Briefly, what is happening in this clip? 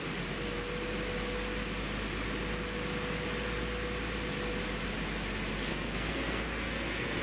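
Engine of a heavy work truck running steadily under load as it slowly pulls a log cabin on a trailer.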